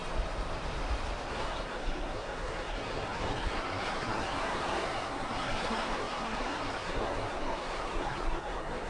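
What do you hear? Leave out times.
Semi-trucks and cars passing one after another on a highway: diesel engines running and heavy tyre noise on the asphalt, rising as each vehicle nears.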